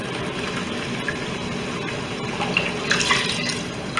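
Chicken broth being poured from a carton through a measuring cup into a pressure cooker's pot: a faint, steady trickle and splash of liquid, with a few light clinks about three seconds in.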